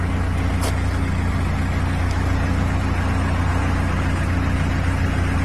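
A vehicle engine idling steadily, a low even hum, with one short click about a second in.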